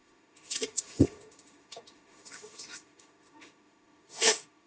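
Scattered handling and movement noises: faint clicks and rustles, a sharp thump about a second in, and a short swish near the end.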